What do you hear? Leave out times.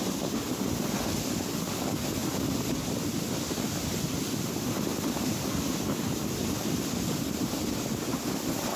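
Wind buffeting the microphone: a steady, rough rushing noise with no pauses.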